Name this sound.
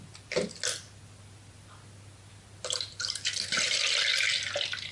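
pouring liquid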